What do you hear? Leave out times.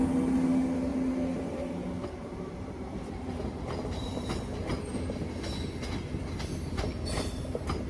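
ETR500 Frecciarossa high-speed train pulling out slowly.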